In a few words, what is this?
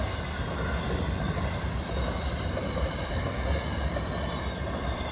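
freight train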